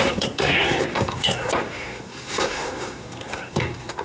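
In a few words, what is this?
ac compressor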